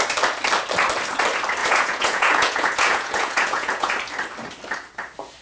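Audience applauding: a dense patter of many hands clapping that thins out near the end and then cuts off abruptly.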